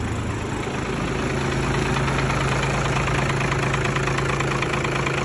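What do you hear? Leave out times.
1995 Cummins B5.9 210 hp inline-six diesel engine running at idle.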